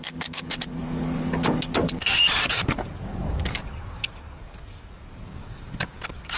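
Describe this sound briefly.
Workshop noise during welding of stainless steel sheet panels: a steady hum with rapid clicks and short crackling bursts.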